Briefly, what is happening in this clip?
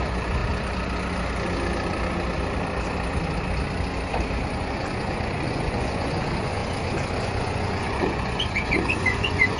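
Bull backhoe loader's diesel engine running steadily, a low even hum.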